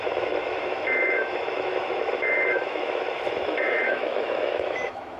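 NOAA Weather Radio receiver sounding three short EAS end-of-message data bursts about a second and a half apart over steady broadcast hiss, the signal that the warning message is over. The hiss drops away near the end.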